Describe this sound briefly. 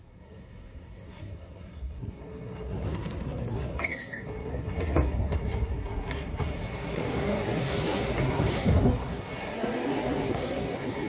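Stockholm metro train on the blue line running through the station.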